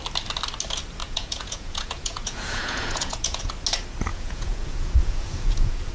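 Typing on a computer keyboard: a quick run of keystrokes for about four seconds, then a few scattered clicks.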